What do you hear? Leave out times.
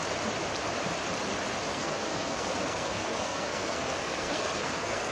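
Shallow river running over a stony bed in a steady rush of water.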